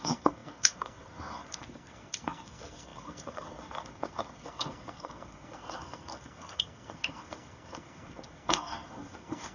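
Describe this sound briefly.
Close-miked eating by hand: wet mouth smacks, chewing and finger-licking as the last of a slimy ogbono soup is wiped up from the plate with the fingers. Irregular sharp clicks and smacks throughout.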